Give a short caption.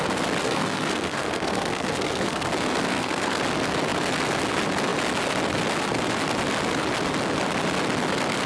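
Can-Am Spyder three-wheeled motorcycle engine running at a steady cruise, with wind rushing over the microphone.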